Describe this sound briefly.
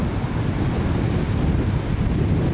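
Wind buffeting the microphone with a steady low rumble, over surf breaking on a sandy beach.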